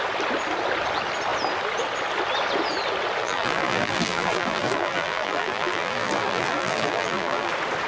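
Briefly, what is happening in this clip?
Small stream running over stones and gravel, a steady rush of water.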